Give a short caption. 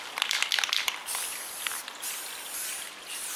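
Aerosol spray paint can being shaken, its mixing ball rattling fast.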